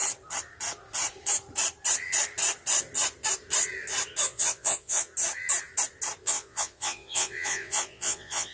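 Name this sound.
bat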